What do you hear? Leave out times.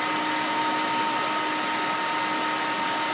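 Utility crane truck's engine and hydraulics running at raised speed.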